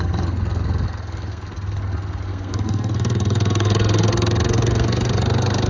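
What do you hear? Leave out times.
Royal Enfield Bullet 350's single-cylinder engine running with the silencer removed, exhausting through a short open C-bend pipe.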